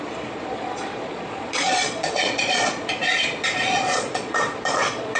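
Cookware lids and pans clattering and clinking as they are lifted and handled on a gas stove, starting about one and a half seconds in after a steady low hiss, with the loudest clank near the end.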